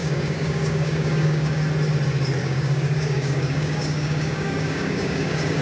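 Tractor engine running steadily under load, heard from inside the cab as it pulls a 4 m cultivator through wheat stubble: an even, low drone.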